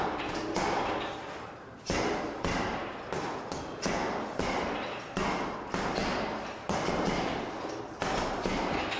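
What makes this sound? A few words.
impacts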